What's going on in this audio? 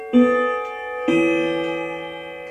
Sound effects > Other mechanisms, engines, machines
CLOCKChim-Samsung Galaxy Smartphone, CU Grandfather Clock, Third Quarter Chimes Nicholas Judy TDC
A grandfather clock's third quarter chime.
Phone-recording, quarter, third-quarter